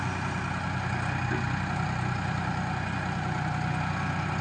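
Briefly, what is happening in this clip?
Massey Ferguson 1840E compact tractor's diesel engine running steadily at a constant speed, with no revving or sudden changes.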